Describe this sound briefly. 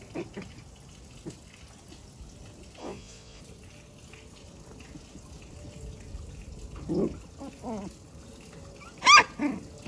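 A dog barking.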